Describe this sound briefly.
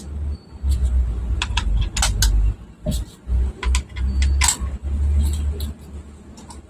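Scattered sharp clicks and light taps of hard plastic parts as the top cover of a Bose SoundLink Revolve+ speaker is handled and fitted, with low handling rumble in between.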